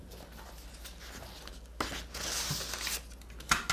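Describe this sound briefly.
Extra-giant sakura flower craft punch pressed down through cardstock.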